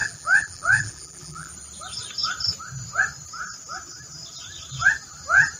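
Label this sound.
animal calls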